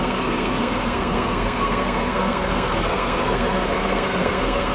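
Two-cylinder steam engine of a steam yacht running steadily, an even mechanical churn under a continuous hiss.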